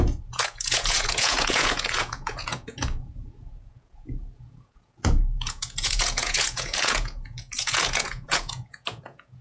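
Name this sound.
card pack wrapper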